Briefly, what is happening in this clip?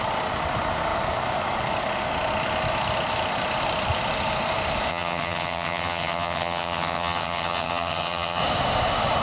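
Diesel engines of a New Holland combine harvester and a John Deere tractor running steadily at harvesting work.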